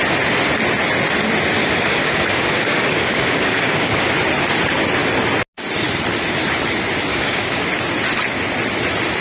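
Steady outdoor rushing noise with a few soft clicks and rustles. It cuts out for a moment about halfway through, then carries on.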